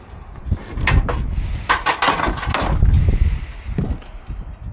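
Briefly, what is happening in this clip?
Wooden pallet being handled and set down on brick paving: irregular knocks and scrapes of wood.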